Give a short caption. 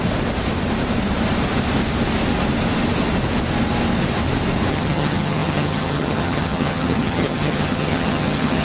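Cabin noise inside a Hyundai Universe Xpress Noble coach cruising at highway speed: a steady engine hum under even road noise.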